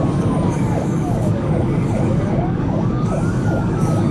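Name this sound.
siren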